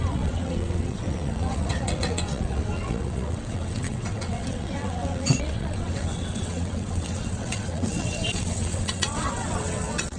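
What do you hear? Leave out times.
Busy street-food stall ambience: indistinct background voices over a low traffic rumble.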